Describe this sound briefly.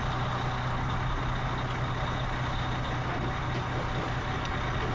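Small diesel shunting locomotive's engine running steadily as it pulls slowly away.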